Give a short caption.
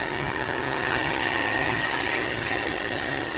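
Electric motor and gear drivetrain of an RC crawler whining steadily as it drives.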